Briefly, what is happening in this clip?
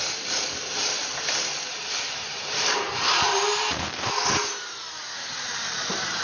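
Electric drill with a twist bit boring through sheet-steel cable tray.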